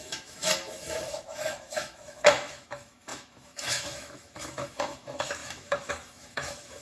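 Metal springform cake pan being handled: its ring and base scrape and click as the sides are adjusted, with scattered knocks of the pan on the stone countertop, the loudest about two and a half seconds in.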